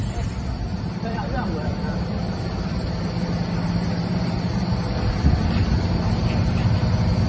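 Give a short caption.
CNC pipe and sheet cutting machine running.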